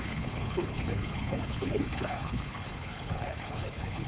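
Motorcycle riding slowly along an unpaved gravel road: a steady low rumble of engine, tyres and wind, with faint distant voices over it.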